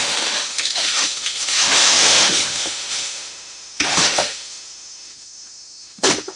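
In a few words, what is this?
palm harvesting tool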